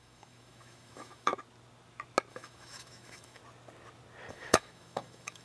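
Flathead screwdriver clicking and scraping against a pool pump's plastic seal plate while prying out the old ceramic seat of the shaft seal, which is glued in. Irregular sharp clicks a second or so apart, the loudest about three-quarters of the way through.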